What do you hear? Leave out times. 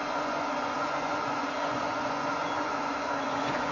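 The hydraulic pump and drive of a radio-controlled model excavator run steadily while its scrap grapple works.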